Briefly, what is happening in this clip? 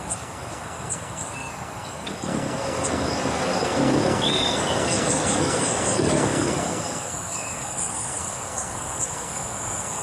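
Forest ambience.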